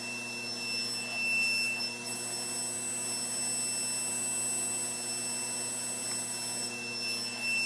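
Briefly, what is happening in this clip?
Table saw running steadily: a motor hum with a high blade whine, swelling slightly a few times as the sled is pushed through repeated nibbling passes to clear the waste from a rabbet.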